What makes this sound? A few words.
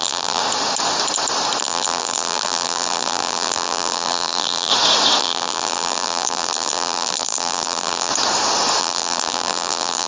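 songbird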